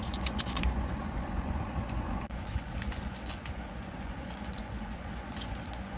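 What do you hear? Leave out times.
Plastic candy wrappers crinkling and tearing as individually wrapped toffees are handled and unwrapped.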